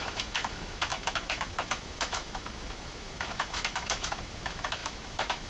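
Computer keyboard being typed on: a quick run of keystrokes, a pause, a second short run, then a single key press near the end as the command is entered.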